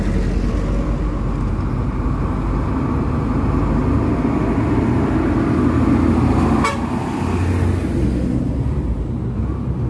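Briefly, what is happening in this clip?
Heavy diesel dump trucks running past in road traffic, with vehicle horns sounding.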